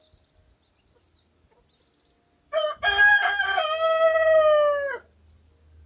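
A rooster crowing once, starting about two and a half seconds in: a few short clipped notes, then a long held final note that sags in pitch and cuts off. Faint high peeping of chicks before and after it.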